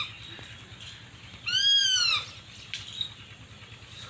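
Sparrowhawk calling: two drawn-out, thin wailing calls, each rising then falling in pitch, one at the very start and a louder one about two seconds in. A short sharp click follows about a second later.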